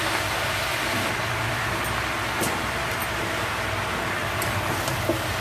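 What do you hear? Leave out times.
Steady sizzling hiss from a kadai of freshly added wet spinach cooking on a gas flame, with a low hum underneath.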